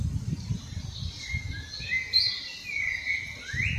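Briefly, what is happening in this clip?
Songbirds chirping and singing.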